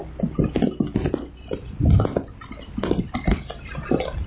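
Heavy rain hitting a phone's microphone: a rapid, irregular patter of sharp taps and splats over a wash of water noise.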